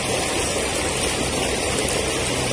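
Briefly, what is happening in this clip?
Stream water running steadily, an even rushing noise.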